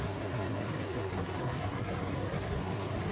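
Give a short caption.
Drag car's engine heard from inside the car.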